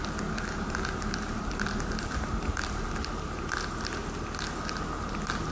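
Thin new lake ice and slush floes at the water's edge crackling and clicking faintly as they shift against each other, a sharp tick about once a second.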